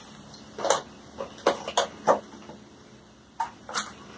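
About seven short, soft clicks and rustles, irregularly spaced, with quiet gaps between them.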